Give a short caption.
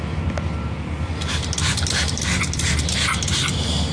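Microfiber towel wiping and scrubbing the leather seats and vinyl door panel inside a car, faint.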